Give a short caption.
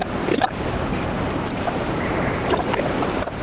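Ocean surf breaking and washing up onto the beach, with wind buffeting the microphone in irregular gusts.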